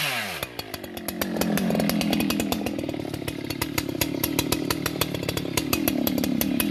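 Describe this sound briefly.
Husqvarna 281 XP two-stroke chainsaw cutting into a red eucalyptus trunk at high revs, its pitch wavering up and down under load.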